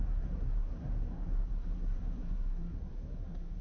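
Ford pickup truck rolling slowly, a steady low engine and road rumble heard from inside the cab.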